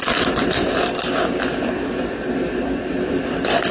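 Clear plastic wrapper around a wax melt bar crinkling faintly as it is handled: a few soft rustles and clicks in the first second or so, then again near the end.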